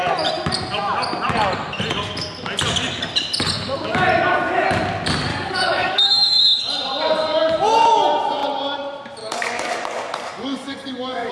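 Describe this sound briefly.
A basketball bouncing on a hardwood gym floor during play, with players' voices calling out throughout and ringing off the walls of the large hall.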